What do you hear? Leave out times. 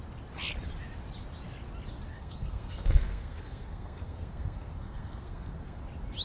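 European starlings calling in short chirps, clicks and whistles scattered throughout, over a steady low rumble.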